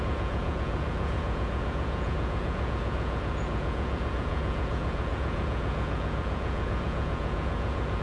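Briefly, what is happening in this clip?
Ship's engine-room machinery running: a loud, steady low drone with a constant hum.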